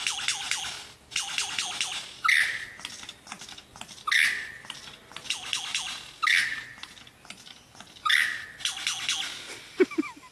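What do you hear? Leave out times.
Lyrebird singing.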